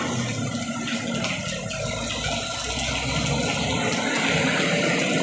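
Steady hiss of heavy rain, with a Hino dump truck's diesel engine running as it drives past on the wet road.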